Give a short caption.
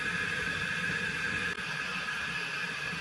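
Small battery-powered facial cleansing brush running against the skin, a steady buzzing whine that holds the same pitch throughout.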